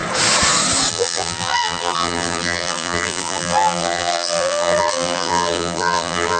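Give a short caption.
Hungry chickens and other poultry calling over one another as they crowd a feed trough, mixed with pigs, in a steady jumble of short calls with a few high shrill squeals.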